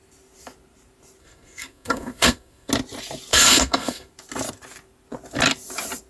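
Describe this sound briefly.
Card stock being handled on a paper trimmer: a few sharp clicks.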